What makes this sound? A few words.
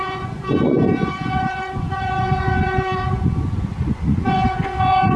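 train horn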